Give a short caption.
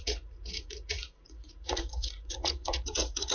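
A metal pick scraping and chipping dried, caked mud and rust off the steel tube of a rusty SA-26 submachine gun, in many short scratches and clicks, with brittle crust cracking and flakes falling onto the table.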